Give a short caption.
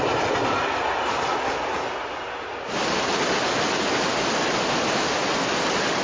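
A train running.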